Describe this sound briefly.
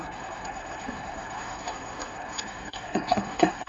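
A Keeshond dog chewing and biting food, with wet smacks and crunches coming as scattered clicks.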